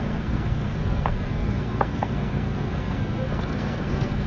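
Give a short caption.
Electric 1/10-scale RC touring cars with 17.5-turn brushless motors racing, their faint high whine rising and falling as they lap over a steady background noise.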